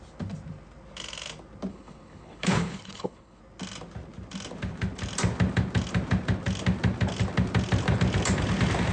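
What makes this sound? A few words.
spin dryer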